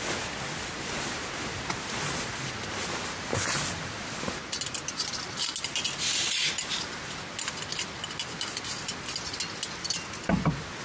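A run of small clicks and clinks from objects being handled, thickest in the middle. There is a brief scraping rush about three seconds in and a low thud near the end.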